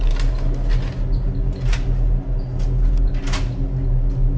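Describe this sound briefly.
Spiral-notebook paper pages being flipped, a handful of quick rustles at uneven intervals, over a steady low hum.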